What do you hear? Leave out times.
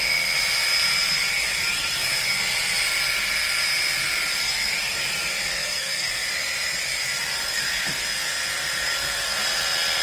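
Electric pet hair clippers running with a steady, even buzz while trimming a cat's fur.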